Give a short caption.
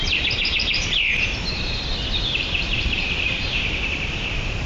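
Small songbirds singing in the surrounding forest, faint, over steady hiss. Rapid high trills overlap throughout.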